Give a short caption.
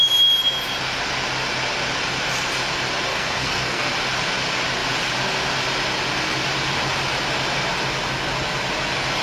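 Commercial kettle popcorn machine running as the kettle heats before the corn pops: a steady hiss and hum.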